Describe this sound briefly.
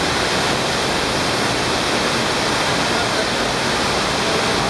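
Steady, loud rush of water pouring up the slope of an indoor sheet-wave surf machine.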